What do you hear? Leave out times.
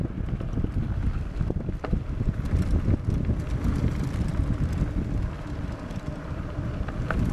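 Mountain bike descending a dirt trail at speed: wind buffeting the camera microphone over the rumble of tyres on dirt, with frequent rattles and knocks from the bike over bumps.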